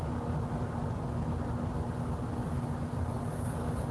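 Steady low room rumble with a faint constant hum, unchanging throughout.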